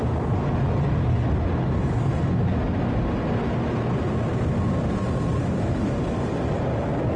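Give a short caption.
N700-series Shinkansen trains moving through the station at platform speed: a steady, loud rumble and hiss of wheels on rail and running gear, with a few brief faint high squeals.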